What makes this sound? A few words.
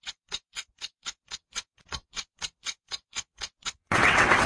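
clock tick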